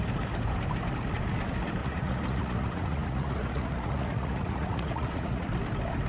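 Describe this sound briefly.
Diesel locomotive engine running steadily with a deep, even rumble as it slowly pushes its train in reverse.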